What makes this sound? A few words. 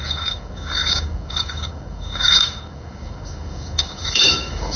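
metal file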